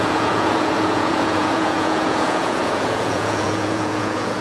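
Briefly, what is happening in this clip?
Fendt 939 Vario tractor engine running steadily under load while pulling a plough through the soil, a continuous drone with a steady hum.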